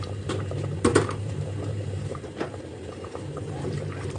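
Rajma curry bubbling in an aluminium pressure cooker while a steel ladle stirs it. The ladle knocks sharply against the pot about three times, loudest about a second in. A steady low hum runs underneath.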